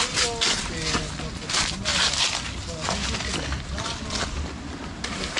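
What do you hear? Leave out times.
A voice talking some way off, faint beneath the nearby sounds, with short rustles and knocks close to the microphone.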